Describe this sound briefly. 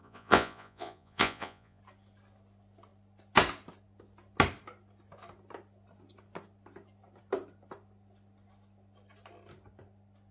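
Hard plastic snaps and clicks from the head and locking clips of an EHEIM Professionel 5e 350 canister filter being worked by hand.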